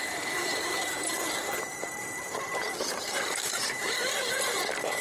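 RC rock crawler's electric motor and gears working as it climbs a rock ledge: a steady high whine with ratcheting gear chatter, easing off briefly about two seconds in.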